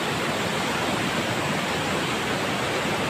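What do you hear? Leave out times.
Rushing water of a mountain stream and waterfall: a steady, unbroken rush of falling and tumbling white water.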